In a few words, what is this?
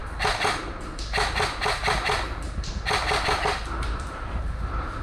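airsoft gun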